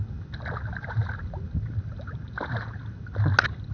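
Water sloshing and splashing around a wading angler as a hooked Nile tilapia is fought at close range, in several short bursts, with one sharp splash about three and a half seconds in.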